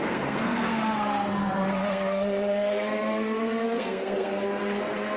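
GT race car engine running hard at high revs, its pitch dipping slightly about a second in, then holding steady, with a sharp gear change about four seconds in.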